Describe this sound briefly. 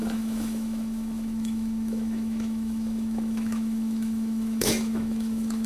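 Hydraulic waste compactor running with a steady hum while mixed waste shifts in its hopper with light clicks and rattles.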